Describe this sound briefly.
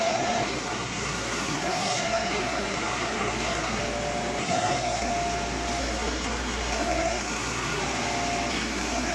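SP-ZD4500x2500 automatic jumbo folder gluer running, feeding and folding corrugated board: a steady, loud mechanical din with a deep rumble and a steady tone that drops in and out.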